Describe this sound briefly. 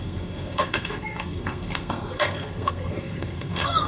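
Kitchen utensil clicking against a bowl or dish while chocolate sauce is poured: scattered, irregular sharp clicks and taps.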